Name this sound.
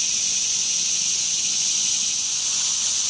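insects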